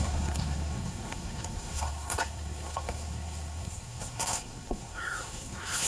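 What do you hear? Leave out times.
Starch water being drained off boiled rice: a tilted metal pot pouring a stream of hot water that splashes onto bare ground, with a few knocks of the pot being handled.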